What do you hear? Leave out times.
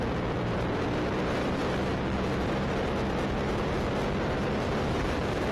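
Motorcycle engine running at cruising speed under heavy wind rush on an onboard microphone. The engine note steps up and down slightly a few times.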